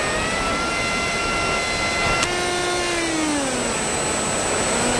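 Brushless motor of a pusher-prop FPV wing running with a steady whine under heavy wind noise, then a sharp bang about two and a half seconds in as a motor-mount bolt that has dropped out strikes the propeller and breaks half of it off. After the bang the motor's sound changes, with a tone that falls in pitch and settles lower.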